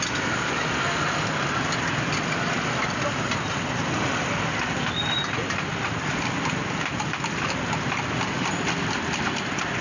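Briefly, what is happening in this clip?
Thai omelettes deep-frying in hot oil in two woks, a steady sizzle, with a metal ladle and spatula clicking against the woks again and again. Crowd chatter behind.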